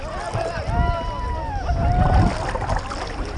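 Low rumbling and splashing of sea water and wind against a waterproof action camera held at the water's surface, heaviest a little past halfway. A person's long, drawn-out call sounds over it.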